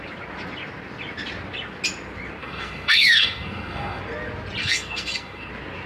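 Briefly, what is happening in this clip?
Pet cockatiels calling on and off: scattered chirps and short calls, with three loud, shrill calls spread through.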